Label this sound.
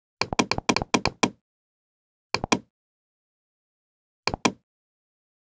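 computer mouse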